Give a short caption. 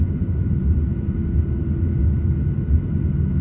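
Jet airliner engines at takeoff power, heard inside the passenger cabin: a loud, steady deep rumble with a thin, constant whine above it.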